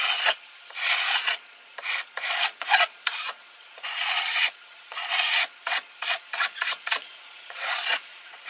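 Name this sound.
file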